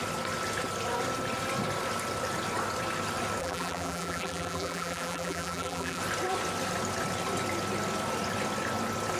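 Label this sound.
background noise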